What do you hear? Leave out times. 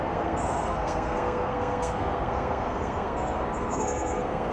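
Small birds chirping now and then, high and brief, over a steady rushing outdoor background noise.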